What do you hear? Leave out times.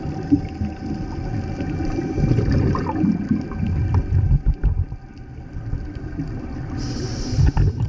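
Underwater sound picked up by a submerged camera: a steady low rumble and gurgle of moving water.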